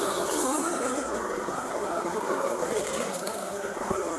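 Race car engines running on the track. One engine note falls steadily in pitch over the first two seconds while others drone on, and there is a single short knock about four seconds in.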